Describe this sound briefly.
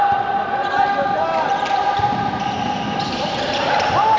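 A basketball being dribbled on a hardwood court, with sneakers squeaking and players' voices.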